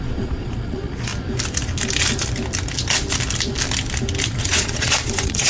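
A Panini Select basketball card pack's plastic foil wrapper being torn open and crinkled by hand: a run of sharp crackles that starts about a second in, with the loudest crackle near the end.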